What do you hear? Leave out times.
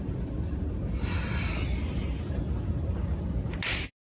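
Steady low rumble of background noise.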